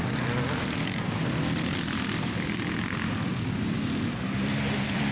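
Dirt bike engines running under throttle, one of them a Honda CRF450's four-stroke single. The engine note wavers up and down as the riders work the throttle.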